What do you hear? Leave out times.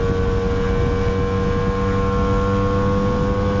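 Lambretta GP125's single-cylinder two-stroke engine running under way.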